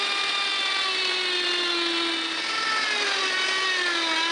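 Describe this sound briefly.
Electric grinder mounted on a lathe's tool post, running with a steady high whine whose pitch wavers as the wheel grinds a cutter spinning in the chuck.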